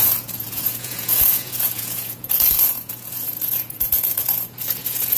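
Pennies clinking and jingling as a hand slides and sorts a pile of loose copper coins on newspaper, in a steady run of irregular clicks.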